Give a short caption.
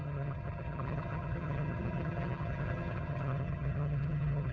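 Honda Pioneer 700-4 side-by-side's single-cylinder engine running steadily while driving along a gravel trail.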